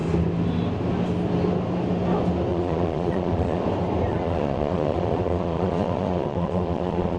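A Stockholm A32 tram (Bombardier Flexity Swift) running at speed, heard from inside the passenger cabin. The traction motors give a steady hum under a continuous rumble of wheels on rail.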